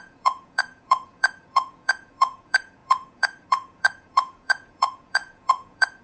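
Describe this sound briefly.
Metronome clicking at 92 beats per minute, subdivided into eighth notes.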